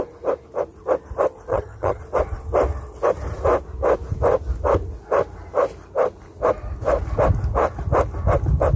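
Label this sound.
bee smoker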